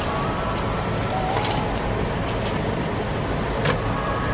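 Steady low rumble of a car idling, heard from inside the cabin, with faint rustling of a plastic utensil wrapper and a single sharp click about four seconds in.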